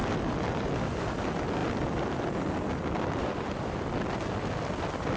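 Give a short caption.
Steady wind rush buffeting the microphone of a moving vehicle, with engine and road noise underneath.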